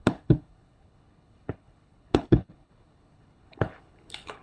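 Computer mouse clicking as the slideshow is advanced: a handful of sharp clicks, several in pairs about a quarter second apart, with a short cluster near the end.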